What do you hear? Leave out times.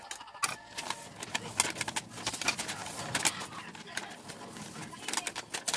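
Pink paper gift bag being handled and folded shut, giving irregular crinkles and taps.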